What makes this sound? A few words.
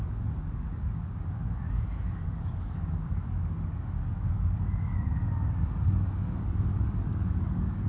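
outdoor ambience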